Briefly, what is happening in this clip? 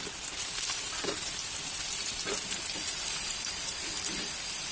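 Beef meatballs, tempeh, shallots and garlic frying in oil in a metal wok, a steady sizzle, while a metal ladle scrapes and clinks against the wok as the excess oil is scooped out.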